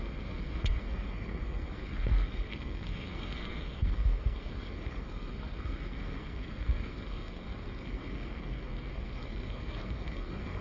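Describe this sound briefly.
Steady wash of water along the hulls of a Hobie Wave catamaran under sail, with scattered low thumps and a couple of sharp clicks.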